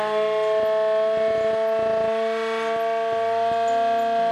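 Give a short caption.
Hand-cranked air raid siren wailing continuously as its handle is turned.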